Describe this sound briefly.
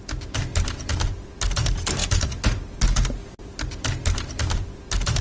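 Typing.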